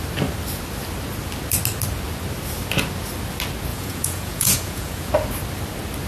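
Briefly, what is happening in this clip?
Small plastic Lego pieces clicking as they are handled and snapped together: scattered sharp clicks.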